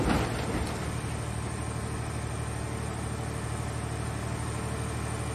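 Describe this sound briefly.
The hydraulic power unit of a scrap car-shell baler runs with a steady hum.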